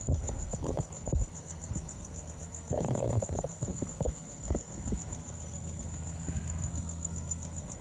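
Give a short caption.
Crickets chirping in a steady, high, pulsing trill.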